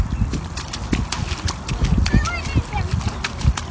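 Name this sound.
child voice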